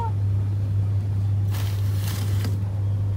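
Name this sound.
cat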